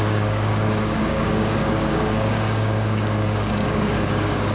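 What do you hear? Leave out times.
Scag Tiger Cat zero-turn mower running steadily under load, its 61-inch deck's blades engaged and cutting grass.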